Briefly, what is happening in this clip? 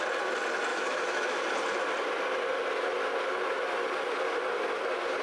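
Softel domestic stone-type flour mill (atta chakki) running loud and steady, its motor and grinding stones milling wheat into flour.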